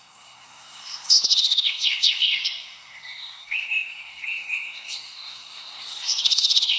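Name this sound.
songbird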